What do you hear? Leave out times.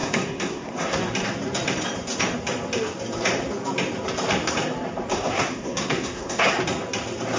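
Indistinct chatter from an audience, too faint for words.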